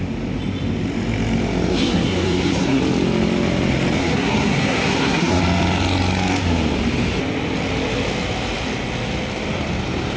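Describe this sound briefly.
City road traffic: cars and motorcycles running past, their engine notes rising and falling over a steady rumble of tyres and traffic.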